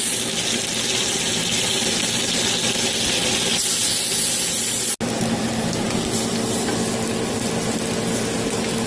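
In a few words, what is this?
hum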